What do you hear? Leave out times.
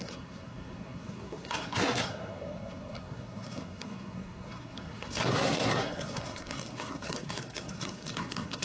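A rabbit chewing and tearing at a woven grass hay rack: dry crackling and snapping of the grass strands, with four louder crunching bursts spread across the clip.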